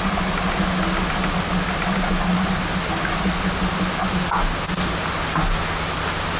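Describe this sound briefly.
Pencil scratching on drawing paper in quick crisscross shading strokes, over a steady low electrical hum.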